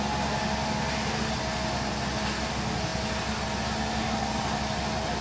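A steady mechanical hum with an even hiss, holding level and unchanging throughout.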